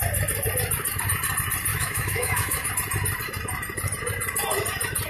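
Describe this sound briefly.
A small engine running steadily with a low, slightly pulsing rumble, under faint background voices.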